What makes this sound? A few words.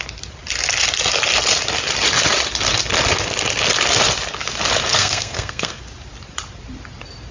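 plastic bag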